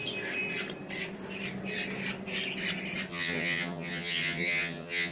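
Budgerigar chicks giving many short, raspy squawks in quick succession.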